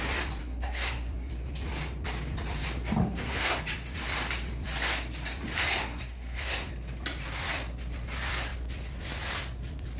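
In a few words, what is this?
brush and blower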